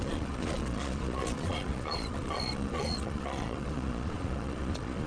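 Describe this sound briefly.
Steady car road noise heard inside the cabin.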